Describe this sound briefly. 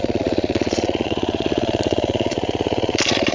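Riding noise from a bike on a wet, muddy clay trail: a continuous rush that swells and fades several times, with many sharp clicks and rattles as it goes over the ground.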